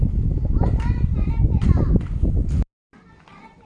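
Children's voices over a low rumbling noise, which cuts off abruptly about three seconds in, leaving a much quieter stretch.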